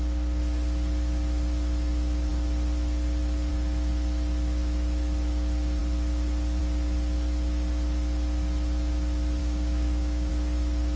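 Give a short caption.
Steady electrical hum made of a low drone with several higher tones, unchanging throughout: mains hum on the meeting-room audio feed.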